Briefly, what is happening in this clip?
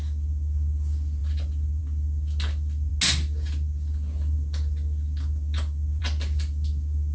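Shears snipping through the tough, woody stems of antler reishi mushrooms: four sharp snips at irregular intervals, with fainter clicks and crackles of the mushrooms being handled between them. A steady low hum runs underneath.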